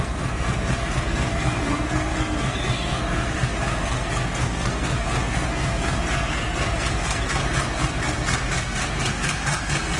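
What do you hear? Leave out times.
Indian Railways WDG3A diesel locomotive, with its ALCo 251 16-cylinder engine, chugging under power as it hauls a passenger train towards the listener.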